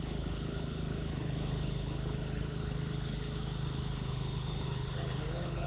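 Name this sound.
engine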